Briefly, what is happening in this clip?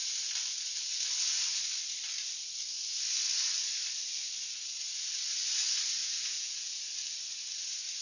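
White asparagus spears sizzling hard on a hot cast iron grill pan.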